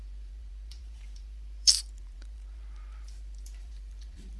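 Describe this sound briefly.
Steady low electrical hum under the recording.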